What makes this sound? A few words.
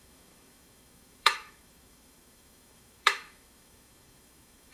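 click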